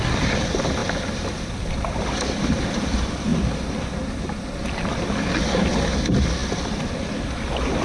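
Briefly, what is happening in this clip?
Small boat under way, water splashing against the hull, with wind buffeting the microphone.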